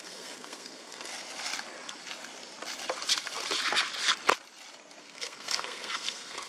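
Dry leaf litter rustling and crackling on the ground, with a busier run of crunches and clicks about halfway through that ends in one sharp click.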